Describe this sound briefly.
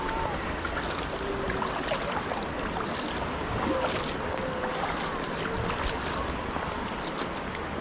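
Sea kayak paddle strokes on calm sea: water splashing and dripping off the blades in many small ticks over a steady wash of water and wind. Several faint, drawn-out wavering moans come from grey seals on the shore.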